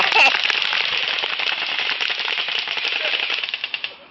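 Several airsoft guns firing rapid streams of BBs at a melon, a dense crackle of shots and pellet hits that stops about four seconds in.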